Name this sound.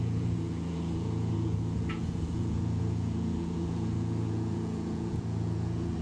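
engine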